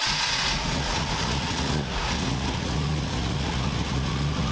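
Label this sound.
car engine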